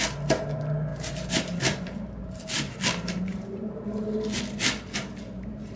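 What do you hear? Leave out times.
Chef's knife chopping a bunch of garlic chives on a plastic cutting board: sharp, irregular knocks of the blade on the board, often two or three in quick succession with short pauses between.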